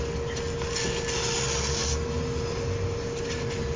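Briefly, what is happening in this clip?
Knife blade slicing through a sheet of paper to test its edge: several separate hissing, rasping cuts.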